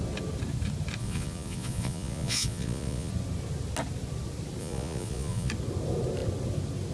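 Hand screwdriver backing screws out of an alternator's voltage regulator: faint small metal clicks and ticks, with two louder sharp clicks, one just under two and a half seconds in and another about a second later.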